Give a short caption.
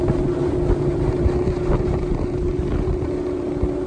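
Outboard motor of a small aluminium boat running under way.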